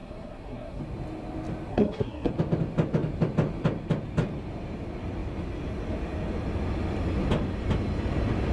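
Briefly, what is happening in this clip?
Freight train of open-top steel wagons rolling slowly past.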